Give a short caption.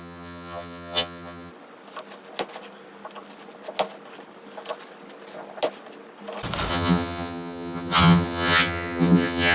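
New automatic-transmission solenoids being pushed one at a time into the bores of a ZF6HP26 valve body.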